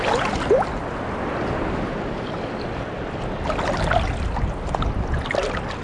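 Calm, shallow seawater sloshing and lapping gently around a wader's legs, a soft, steady watery wash.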